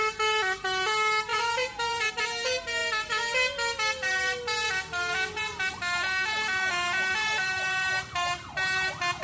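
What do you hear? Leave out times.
Bus telolet horns, Basuri-type multi-tone air horns, playing fast repeating tunes of short stepping notes.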